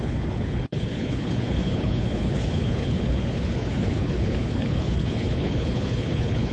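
Steady low outdoor rumble, like wind and distant traffic, picked up on location. It cuts out for an instant about half a second in.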